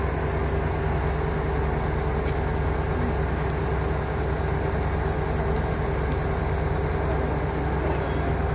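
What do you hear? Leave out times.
Diesel engine of the Futatsuboshi 4047, a KiHa 47-series railcar, idling steadily while the train stands at the platform.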